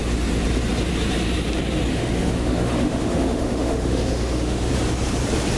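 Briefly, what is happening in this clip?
Steady wind noise on the microphone: a low rumble under an even hiss, with no clear separate events.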